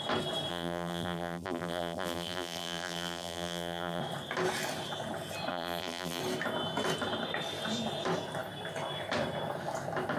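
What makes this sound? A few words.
spatula stirring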